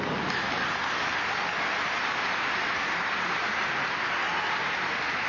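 Large audience applauding, steady and unbroken.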